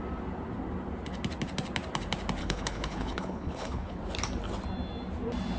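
A quick run of light clicks and rattles from small hard plastic cosmetic items being handled and picked through. It starts about a second in and dies away past the middle.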